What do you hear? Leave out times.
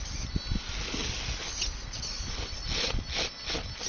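Axial XR10 RC rock crawler working its way over boulders: irregular knocks and scrapes of its tyres and chassis against the rock, with a faint electric whine from its drivetrain. A low rumble of wind on the microphone lies underneath.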